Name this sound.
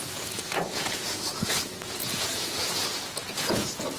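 car bonnet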